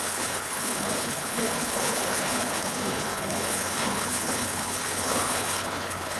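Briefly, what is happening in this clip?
Fiber laser cutting 0.8 mm sterling silver: a faint, steady sizzling hiss from the beam working the metal on repeated passes, over a low steady machine hum.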